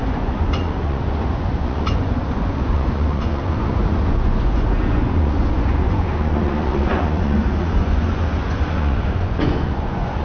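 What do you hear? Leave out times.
A rail vehicle running: a steady low rumble with scattered clicks and knocks at irregular intervals.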